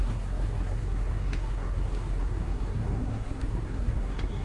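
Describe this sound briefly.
Cab noise of an old pickup truck on the move.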